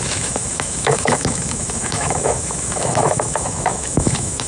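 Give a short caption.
Open wood fire with cashew nuts roasting in their shells on the coals, crackling with scattered sharp pops at irregular intervals.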